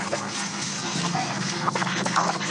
Bunyi no.6 piring nyuci ver 2
washing ambience fx